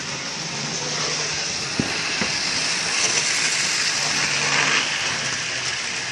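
Model train running on its track: a steady whirring rattle of the small electric locomotive and wagons, with a low hum underneath. Two sharp clicks come about one and a half seconds in, and the sound grows louder around the middle as the train passes close by.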